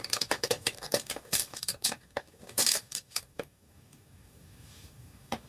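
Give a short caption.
Small hard-plastic toy food pieces and toy kitchen parts being handled: scattered clicks and taps.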